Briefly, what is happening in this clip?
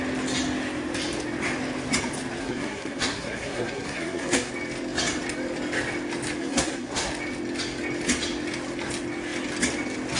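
Several antique hit-and-miss gas engines running at once: irregular sharp firing pops and mechanical clatter over a steady drone.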